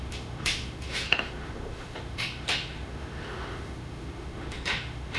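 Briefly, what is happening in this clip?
Small steel washers and machine screws clicking and clinking as they are handled and set onto the screws as shims.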